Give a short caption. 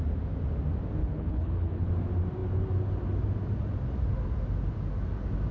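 Steady low rumble with a hiss over it: outdoor city background noise, with wind on the microphone.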